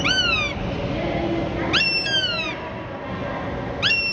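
Young northern goshawk calling: three short bursts about two seconds apart, each a quick run of high, falling notes.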